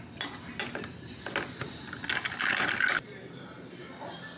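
A metal spoon clinking against a glass mason jar with ice in it: a few separate clinks, then about a second of quick rattling as it is stirred, near the middle.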